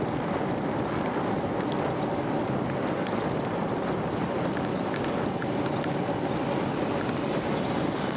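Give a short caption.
Wind buffeting the microphone over the steady hiss of a ride on wet road in the rain, with a faint steady hum underneath.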